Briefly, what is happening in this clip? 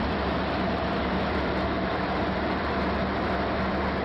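Sand-recycling dewatering screen running steadily and loudly, its twin vibration motors shaking the polyurethane screen deck under wet sand slurry, with a constant low hum under a dense mechanical and splashing noise.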